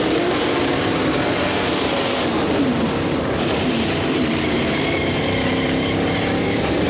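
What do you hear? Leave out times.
Supercharged V8 engines of vintage gasser drag cars running loud at the starting line, the revs rising and falling repeatedly, with a few short sharp cracks later on.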